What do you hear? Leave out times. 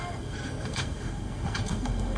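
A dozen or so light plastic clicks and taps, spread irregularly, from hands handling a model train locomotive on its track.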